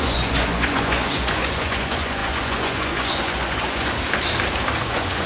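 Steady rain falling on garden foliage: an even hiss with scattered drip taps.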